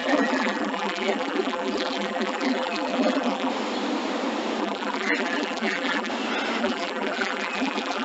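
Steady outdoor background hiss with faint bird chirps scattered through it.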